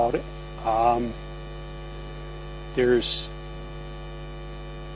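Steady electrical mains hum with a ladder of overtones, running under the recording, with a few short voice sounds: one just at the start, one about a second in and one around three seconds in.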